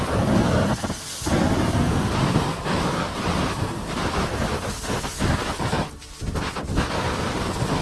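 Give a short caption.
Jet of water from a garden hose spraying onto the plastic film walls of a polytunnel, a steady hiss and patter with a few brief breaks as the spray is moved.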